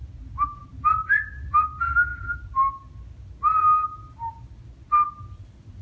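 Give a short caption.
African grey parrot whistling a broken string of short, clear notes, mostly at one pitch with a few stepping up or down, with two short pauses between runs.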